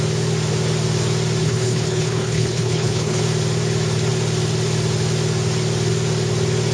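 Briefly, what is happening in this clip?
Wakesurf boat's inboard engine running at a steady speed, a constant unchanging drone, over the rush of the churning wake.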